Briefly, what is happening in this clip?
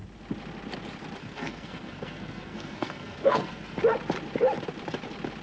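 A dog barking repeatedly over a steady hiss.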